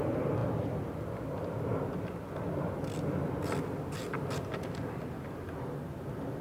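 A low steady rumble in the background, with a handful of light sharp clicks and scrapes about three to five seconds in as a screwdriver works the screws of the mower engine's air-filter housing.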